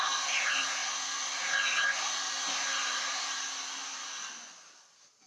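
Heat gun blowing hot air over wet resin on a cradle board: a steady rush of air with a low motor hum, fading out about four and a half seconds in. A sharp knock comes near the end.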